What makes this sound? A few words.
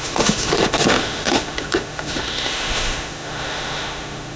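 iron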